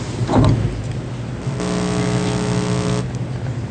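A steady low electrical hum with many even overtones. It grows a little louder, with a hiss over it, for about a second and a half in the middle. A single knock comes about half a second in.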